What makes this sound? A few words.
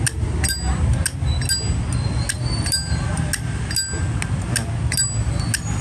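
lighter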